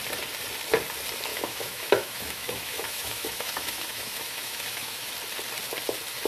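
Strips of beef and green bell pepper sizzling in a stone-coated non-stick frying pan, stirred with a wooden spatula that knocks and scrapes against the pan now and then. The peppers are being sautéed just long enough to soften.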